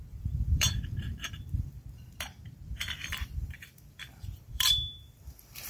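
Scattered clinks and taps of small hard objects being handled, the loudest a sharp clink about five seconds in that rings briefly, over a faint low rumble.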